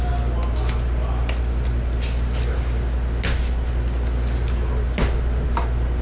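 A few short, sharp clicks and taps over a steady low electrical hum, the loudest click about four and a half seconds in.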